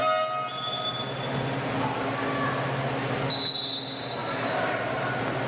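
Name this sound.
buzzer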